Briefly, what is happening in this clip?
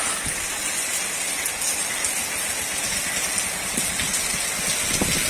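Heavy rain pouring steadily onto a waterlogged road.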